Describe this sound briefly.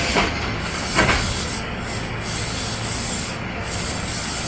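Keio 7000 series electric train running, heard from inside the car: a steady rumble of wheels on rail.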